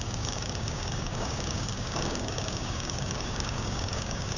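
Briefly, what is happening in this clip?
Steady rumble of a vehicle driving through heavy rain, with the hiss of rain and water on the road over it.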